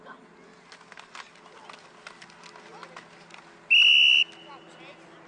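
A referee's whistle blown in one short, loud blast of about half a second, about three and a half seconds in, ending the play. Before it come scattered knocks and clacks from the players.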